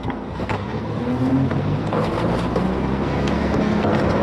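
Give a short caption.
Mack MR McNeilus rear loader garbage truck.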